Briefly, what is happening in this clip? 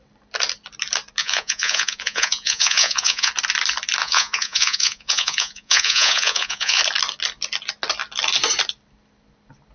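Crinkly plastic snack wrapper being torn and peeled open by hand.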